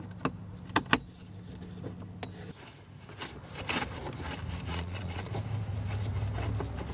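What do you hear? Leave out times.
Torx screwdriver working screws out of a golf cart's plastic dash panel: scattered clicks and scrapes of the bit and plastic.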